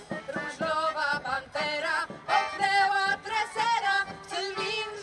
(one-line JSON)
{"title": "rynek Sienny, Białystok, Poland - Wschód Kultury - Inny Wymiar 2018", "date": "2018-08-30 16:27:00", "latitude": "53.13", "longitude": "23.15", "altitude": "147", "timezone": "GMT+1"}